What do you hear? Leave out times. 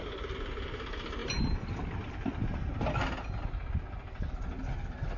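Tractor diesel engine running while its hydraulic tipping trolley dumps a load of earth and stones.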